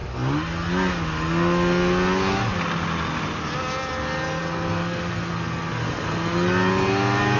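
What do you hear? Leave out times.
Two-stroke snowmobile engine running under way, its pitch rising and falling over and over with the throttle, over a steady rushing noise.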